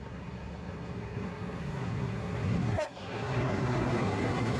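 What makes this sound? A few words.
freight train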